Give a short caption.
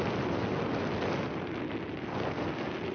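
Loud wind noise buffeting the microphone of a handheld camera during a downhill ski run in strong wind, swelling and easing in gusts.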